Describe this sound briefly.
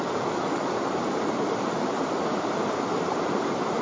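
Mountain river rushing over rocks and shallow rapids, a steady, even sound of running water.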